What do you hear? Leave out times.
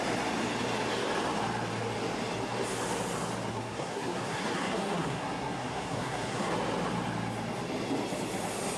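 Cross Country Class 221 Super Voyager diesel multiple unit passing through at speed: its underfloor diesel engines run steadily under wheel and rail noise, slowly fading as it moves away.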